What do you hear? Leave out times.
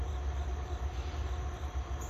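Low, steady rumble of a distant diesel locomotive approaching on the track.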